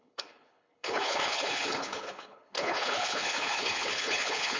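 Kohler engine of a Dixon lawn tractor being started with the key: a click, a burst of cranking for about a second and a half, then a second, longer try from about two seconds in that keeps going with a fast even pulse. This is its first start after the carburetor rebuild meant to cure its fluctuating RPMs.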